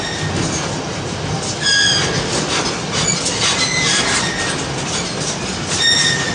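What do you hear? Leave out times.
A train of loaded intermodal freight wagons rolling past at close range, the wheels running steadily on the rails.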